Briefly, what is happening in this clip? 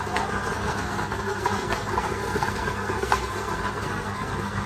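Electric belt-driven cast-iron size-32 meat grinder running steadily while grinding fish heads and bones, a constant motor hum with small crackling and crunching as the pieces are forced through the auger and plate.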